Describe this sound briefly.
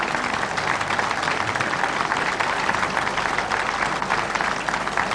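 Boxing-hall crowd applauding: dense, steady clapping.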